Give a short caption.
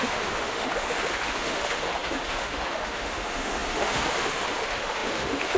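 Ocean surf ambience.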